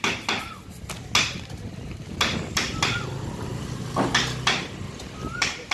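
About a dozen sharp, irregular clicks and knocks, a few close together, over a low background murmur.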